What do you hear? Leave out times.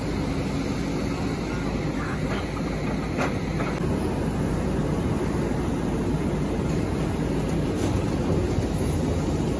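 SANY SY500H hydraulic excavator's diesel engine running steadily under load as it digs overburden.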